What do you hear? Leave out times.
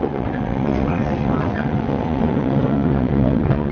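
Running sound of an E501 series electric train heard inside the car: steady wheel and rail noise with the whine of the traction motors and inverter.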